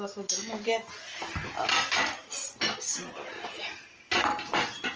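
Kitchen utensils and dishes clinking and clattering: about five sharp knocks of metal and crockery, spread over a few seconds.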